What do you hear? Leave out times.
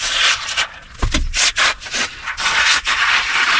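Expanding foam spraying from a can through its straw nozzle into gaps around ceiling insulation.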